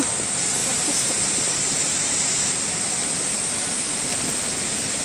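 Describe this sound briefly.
Steady high-pitched chorus of insects, an even shrill hiss.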